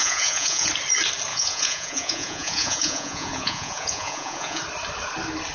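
Minced garlic sizzling and crackling in hot oil in a stainless steel pan, with a fork scraping through it at first; the sizzle grows quieter toward the end as the garlic starts to turn golden.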